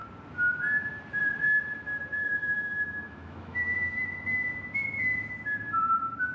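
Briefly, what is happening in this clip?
A man whistling a slow tune in long held notes. They climb step by step over the first two-thirds.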